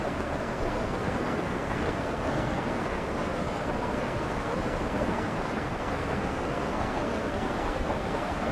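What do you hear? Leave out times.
Fast-flowing stream water running steadily through rapids.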